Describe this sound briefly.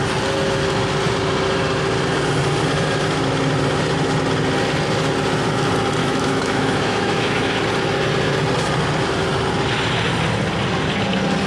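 Tracked excavator's diesel engine and hydraulics running, with a steady drone and a few held whining tones as the machine moves and swings its tree-shear arm.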